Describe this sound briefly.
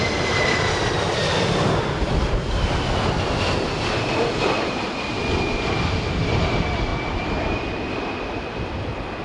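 Boeing 767-300ER airliner passing low overhead on final approach.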